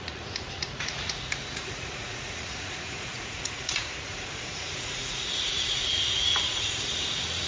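Small metallic clicks and taps of a hand tool working on an automatic transmission's valve body, with a loud double click about three and a half seconds in, over a steady low hum. A hiss comes in about five seconds in.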